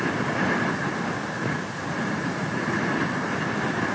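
Steady background noise with a faint high hum: the open ambient sound of a live launch-pad camera feed, with no distinct events.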